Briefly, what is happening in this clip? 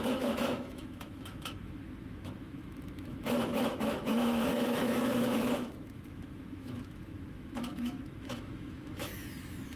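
Corded electric drill running and boring into a sheet-metal panel channel, first in a long run that turns into a fast pulsing chatter.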